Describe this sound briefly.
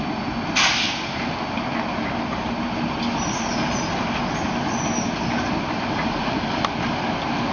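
Class 60 diesel locomotives, Mirrlees eight-cylinder engines, running with a steady drone as loaded hopper wagons are hauled through the sidings.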